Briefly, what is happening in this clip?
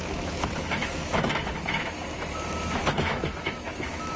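Heavy road-paving machinery running steadily.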